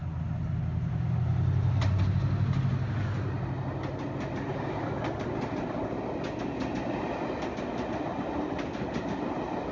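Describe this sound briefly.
A ScotRail HST passing close by.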